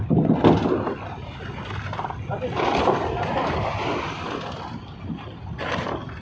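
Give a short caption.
Indistinct voices of people talking, with scattered knocks and a low rumble underneath.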